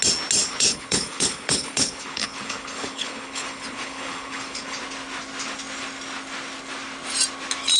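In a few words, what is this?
hammer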